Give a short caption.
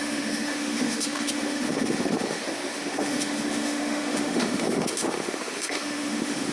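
Hand trowel scraping and clicking against fresh cement render on a column's moulded edge, in short strokes, with a few sharp taps. A steady low engine-like hum comes and goes underneath.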